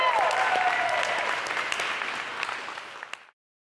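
Audience applauding, with a voice calling out over it at the start. The applause fades and cuts off abruptly about three and a half seconds in.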